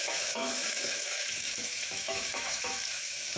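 Minced garlic, ginger and turmeric sizzling in hot ghee in a stainless steel saucepan on medium-high heat, stirred with a wooden spoon that knocks against the pan a few times.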